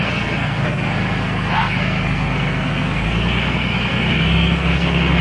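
Fishing boat's engine and deck machinery running steadily: a low engine hum under a whirring mechanical noise. It grows louder toward the end, then drops off suddenly a second before the end.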